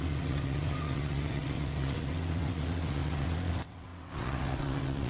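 A train's steady low mechanical drone beside the passenger cars, with one brief dip in level about four seconds in.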